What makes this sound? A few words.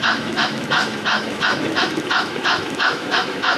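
model locomotive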